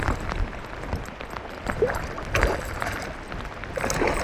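Water splashing as a hooked muskie thrashes at the surface beside a kayak, with rain falling throughout.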